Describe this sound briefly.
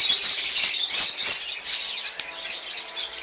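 Cage birds chattering, a dense run of high, squeaky chirps and squeals that overlap and never stop.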